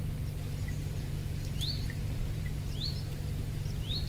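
A small bird calling faintly: four short, rising chirps spaced about a second or two apart, over a steady low outdoor rumble.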